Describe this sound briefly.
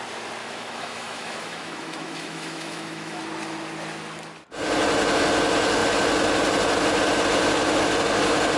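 Work-boat engines running steadily: a constant mechanical drone with a pitched hum.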